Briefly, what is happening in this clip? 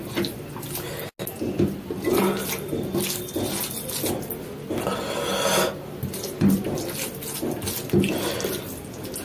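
Fingers squishing and mixing rice soaked in mung dal on a plate: irregular wet squelches with a few sharper clicks.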